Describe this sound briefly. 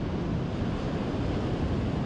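Ocean surf washing onto the shore as a steady, rushing noise that swells and eases slowly.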